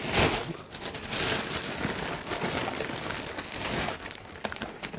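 Food-delivery packaging being torn open by hand: continuous crinkling and crackling, with louder rips about half a second in, near one and a half seconds in, and around four seconds in.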